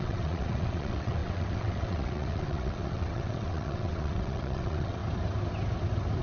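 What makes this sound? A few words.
car engine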